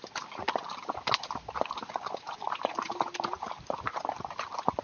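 Horses' hooves walking on a gravel road: a faint, uneven patter of crunching clicks, several steps a second.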